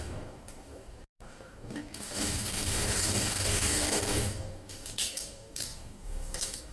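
Industrial single-needle lockstitch sewing machine stitching a shoulder seam through thin blouse fabric, running steadily for about two and a half seconds from a little over one and a half seconds in. A few sharp clicks follow near the end.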